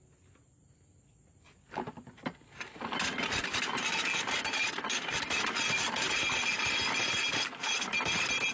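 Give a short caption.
Pears being crunched up in the grinder of a hand-cranked cider press patented in 1921, with the clatter of its cast-iron cutters and gears.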